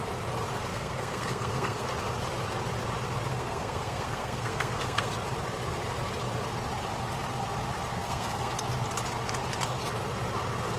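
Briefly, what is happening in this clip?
Steady low kitchen hum, with a few light clicks of a utensil against the pan as the simmering ground-pork and tomato mixture is stirred.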